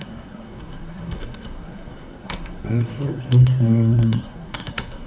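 Computer keyboard keys and mouse buttons clicking irregularly during 3D modelling work. A brief low murmured voice sounds a little past the middle.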